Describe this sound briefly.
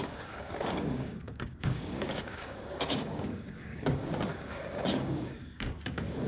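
Skateboard wheels rolling on concrete, broken again and again by sharp clacks of the board popping and landing on ramps.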